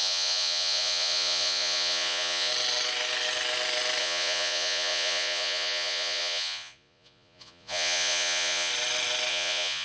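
Handheld Yamata electric round-knife cloth cutter switched on and spinning up with a rising whine, then running steadily as its round blade cuts through a layer of fabric. It stops about six seconds in, a few clicks follow, and it runs again for about two seconds before switching off.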